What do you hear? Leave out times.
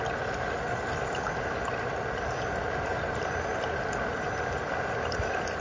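Steady trickle and rush of water drawn through an above-ground pool's filter-pump circulation and homemade skimmer, over a faint steady hum.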